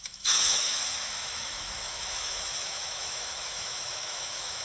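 Pressure-cooked chicken and its gravy sizzling as they are poured into a frying pan of hot masala. A sudden loud hiss starts about half a second in and settles into a steady sizzle.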